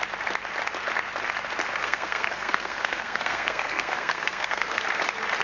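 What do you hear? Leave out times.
Audience applauding: many hands clapping in a dense, steady round of applause.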